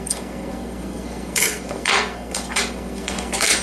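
Metal utensils clinking and scraping against a stainless steel mixing bowl of mashed potatoes. There are about half a dozen short scrapes and knocks, starting a little under one and a half seconds in and coming closer together near the end.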